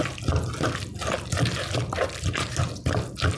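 Wooden pestle and spoon working a wet, mashed tomato-and-chili paste (jaew) in a mortar: irregular wet knocks and stirring, about three a second.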